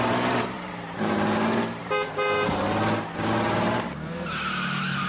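Truck engine sound for a remote-control miniature truck, revving up and dropping back about every second and a half, with two short horn blasts about two seconds in.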